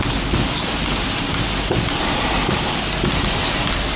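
Marker pen writing on a whiteboard, faint, with a few scattered ticks from the pen strokes.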